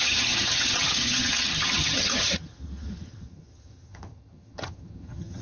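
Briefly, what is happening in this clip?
Slices of meat frying in a frying pan over a camping gas stove: a dense, crackling sizzle with small pops.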